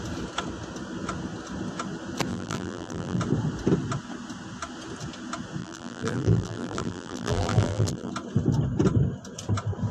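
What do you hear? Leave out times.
A vehicle's engine idling steadily.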